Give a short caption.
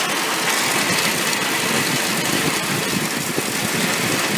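Storm rainwater gushing from a zinc downspout into the inlet of a full plastic rain barrel.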